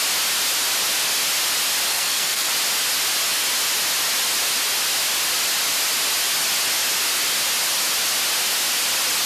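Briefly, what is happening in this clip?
Korean launch vehicle 75-tonne kerosene–liquid-oxygen rocket engine firing on a test stand: a loud, steady rushing roar.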